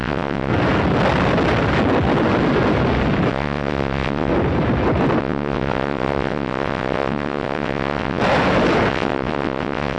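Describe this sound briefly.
Rockslide: a long, loud, steady rumble of rocks and earth crashing down.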